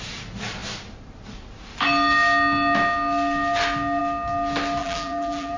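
Singing bowl struck once about one and a half seconds in, its tone ringing on steadily with a slow pulsing wobble in the lowest note.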